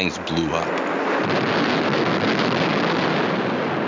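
Bomb explosion: a long, even rush of noise lasting about three seconds, starting about a second in.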